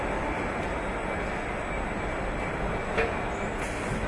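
Steady din of a car assembly hall: machinery and conveyor noise, with one short sharp clack about three seconds in.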